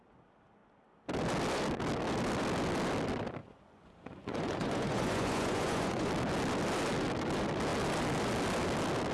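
Wind buffeting the microphone from a moving car, cutting in suddenly about a second in, dropping away briefly near the middle and again near the end. Before it, only a faint low rumble of the car.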